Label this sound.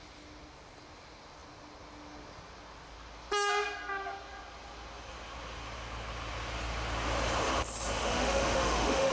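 train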